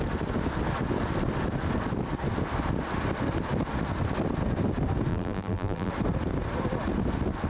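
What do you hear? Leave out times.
Engine hum and road rumble heard from on board a moving road vehicle.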